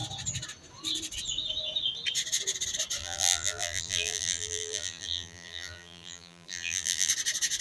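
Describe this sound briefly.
Felt-tip marker scribbling on paper: bursts of quick back-and-forth scratchy strokes with short pauses between them.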